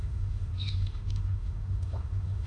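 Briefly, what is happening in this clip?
Steady low rumble of wind on the microphone.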